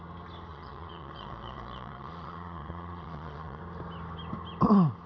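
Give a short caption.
A steady low mechanical hum, like an engine running.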